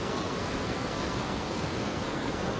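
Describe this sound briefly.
Steady rush of fast river water pouring below a dam.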